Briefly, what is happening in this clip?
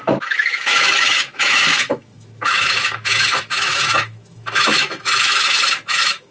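Small wooden blocks rubbed by hand on sandpaper fixed to a flat board.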